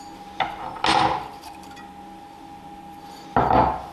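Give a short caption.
Scattered metallic clicks and clinks of hand tools on engine hardware as the secondary air injection valve is taken off a VR6 engine.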